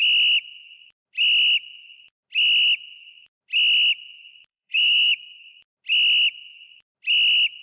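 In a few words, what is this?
whistle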